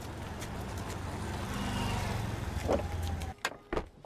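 An SUV's engine running as it drives slowly closer, growing louder toward the middle before it cuts off suddenly near the end. Two sharp knocks follow.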